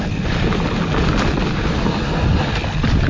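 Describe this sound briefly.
Wind buffeting the microphone while a bike runs down a dirt trail, with tyre roar and scattered knocks and rattles from bumps.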